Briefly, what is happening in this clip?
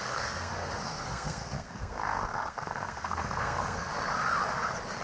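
Toyota Land Cruiser 100 SUV driving slowly over a snowy track, its engine running steadily and growing a little louder as it comes closer.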